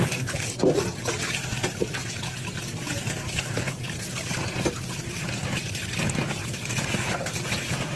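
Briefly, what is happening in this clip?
Kitchen tap running into a stainless steel sink as raw chicken pieces are rinsed under the stream.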